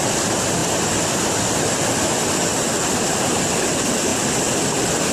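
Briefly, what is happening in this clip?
Fast mountain river rushing over rocks in white-water rapids, a steady, unbroken sound of flowing water.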